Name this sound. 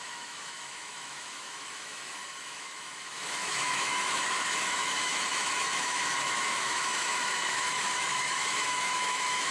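hydraulic press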